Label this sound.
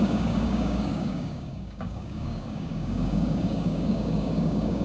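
backhoe loader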